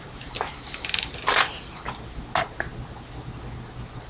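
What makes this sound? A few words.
door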